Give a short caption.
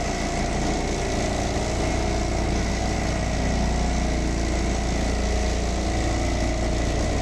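Dynamic track stabilizer's diesel engine and machinery running steadily, with a thin, steady high whine over the engine noise.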